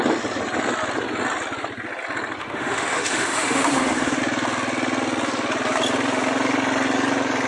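Motorcycle engine running as it is ridden over rough dirt ground. The engine note eases off about two seconds in, then picks up and holds steady from about three and a half seconds.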